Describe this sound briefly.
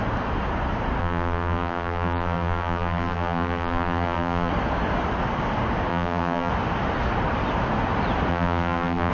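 Steady hum of city traffic, an even rumble with no single vehicle standing out.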